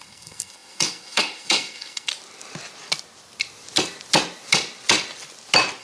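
Butcher's cleaver chopping through the rib ends of a wild boar rack: about a dozen sharp strikes, two to three a second, starting about half a second in.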